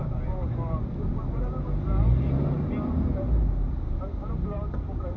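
Indistinct talking heard inside a car cabin, over the low, steady rumble of the car's engine and the surrounding traffic.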